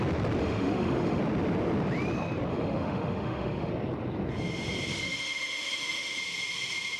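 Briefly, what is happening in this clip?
F-15 Eagle's Pratt & Whitney F100-PW-220 turbofan engines running with a steady high turbine whine.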